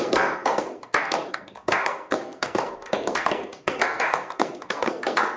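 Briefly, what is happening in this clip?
Slow clap by a small group of people: a few single, spaced hand claps that quickly build into faster, overlapping applause.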